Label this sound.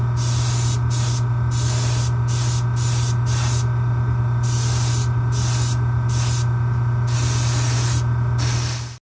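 airbrush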